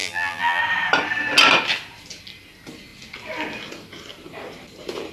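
A bowl scraping and knocking against the rim of an enamel pot, with a ringing tone and the loudest knock about 1.4 s in, then a wooden spoon stirring in the pot with light knocks against its side.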